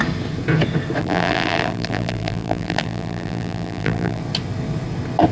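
Light clicks and taps of a small plastic and metal toy car being handled on a hard surface, with a brief soft hiss about a second in and a sharper click near the end.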